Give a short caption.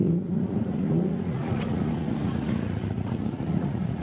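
Harley-Davidson V-twin motorcycles rumble past one after another, their engines revving up and down.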